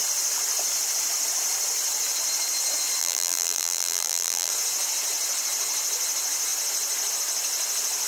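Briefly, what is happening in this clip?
Cicadas singing in a steady, high-pitched chorus over the trickle of a small stream, with a thin pulsing insect trill that comes and goes several times.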